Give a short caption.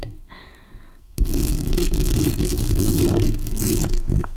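Long acrylic fingernails scratching and tapping directly on a condenser microphone's bare metal mesh grille, giving a loud, close, rumbling scratchy sound.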